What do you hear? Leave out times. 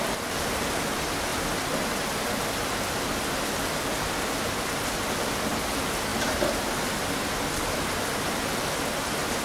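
Steady rain, a dense even hiss with a few faint drop ticks.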